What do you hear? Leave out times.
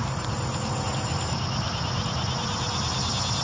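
Insects trilling steadily in the background: a fine, fast, even pulsing high in pitch over a constant low hum.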